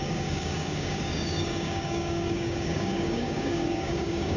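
London Underground 1992-stock tube train at the platform, beginning to pull out: a steady rumble and hiss, with a hum tone coming in about one and a half seconds in and a faint brief high squeal just before it.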